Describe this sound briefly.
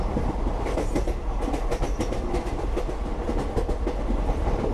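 Moving passenger train heard from aboard a coach: a steady rumble and rattle, with the wheels clacking irregularly over the rail joints.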